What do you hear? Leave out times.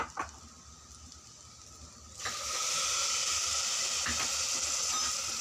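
Water being poured into a hot aluminium pressure cooker of sautéed sama rice and vegetables, sizzling as it hits the hot metal.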